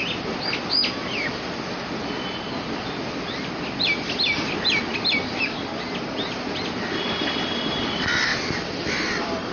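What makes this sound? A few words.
crow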